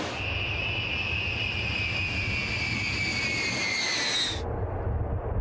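Jet aircraft engines whining in several high tones that fall slowly in pitch, over a low rumble; the whine cuts off abruptly near the end. The sound opens with about half a second of rushing hiss.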